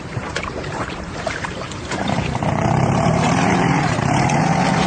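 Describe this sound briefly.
Splashing and slapping in shallow muddy water as bare hands grab at a fish, with many short sharp splashes.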